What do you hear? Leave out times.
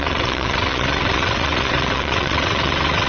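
Diesel car engine idling steadily while it runs on purging cleaning fluid fed from a hanging bottle, to flush out its fuel system.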